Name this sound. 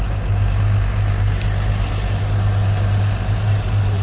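engine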